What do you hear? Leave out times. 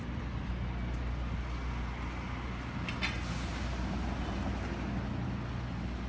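Steady low hum and road noise of a moving motor vehicle.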